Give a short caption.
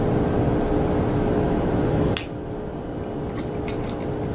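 Steady fan hum with a few faint small clicks from a small screwdriver and parts being handled while a probe's cover screw is worked out.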